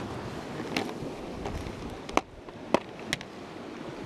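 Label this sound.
wind and surf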